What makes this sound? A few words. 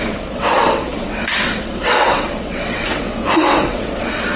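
breathing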